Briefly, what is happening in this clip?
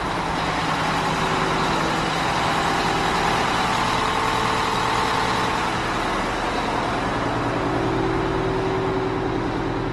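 M1070 8x8 heavy equipment transporter truck's diesel engine idling steadily.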